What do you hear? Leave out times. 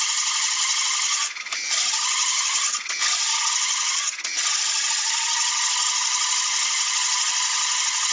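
Bench drill press boring a hole through a flat metal bar: a steady, loud, high-pitched grinding of the bit cutting metal, broken by several brief breaks.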